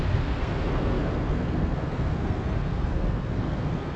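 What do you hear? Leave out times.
Wind buffeting the microphone: a steady, loud rumble with a hiss above it, rising and falling slightly without a break.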